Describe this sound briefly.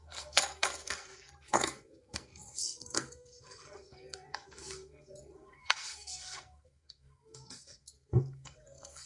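Handling sounds of an aluminium ruler and a faux-leather traveler notebook.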